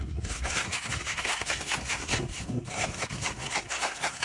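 Stones and shells rattling and scraping inside a perforated metal sand scoop as it is lifted and shaken, with river water pouring out through the holes. A fast, continuous rattle starts about half a second in.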